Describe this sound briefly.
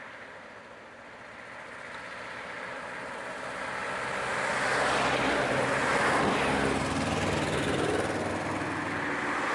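Motor vehicles driving past on a road, their engine and tyre noise swelling as they come close.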